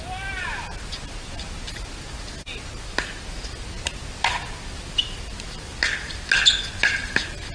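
Pickleball paddles striking a hollow plastic ball: sharp pops, a single one about halfway through for the serve, then a quick run of hits close together near the end as a volley exchange at the net. A faint high squeak comes about half a second in.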